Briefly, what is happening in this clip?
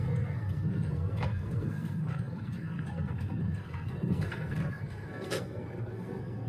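Steady low rumble of a car's engine and tyres heard from inside the moving cabin, with a few faint scattered clicks.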